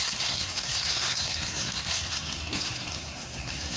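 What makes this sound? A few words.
plastic bag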